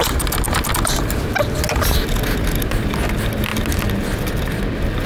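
Scattered light clicks and rattles of plastic and metal parts being handled beside a car battery in the engine bay, coming at an irregular pace.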